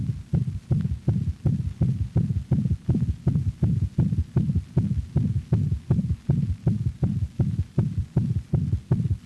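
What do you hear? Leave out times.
Stethoscope recording of a dog's heart in failure: a fast, regular beat carrying the loud murmur of mitral insufficiency, with an intensified third heart sound giving a low thud after each murmur.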